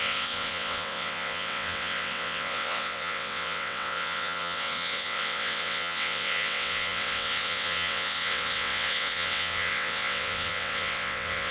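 Isomac Maya espresso machine humming steadily as an espresso shot is pulled, with a few short hisses and light clicks along the way.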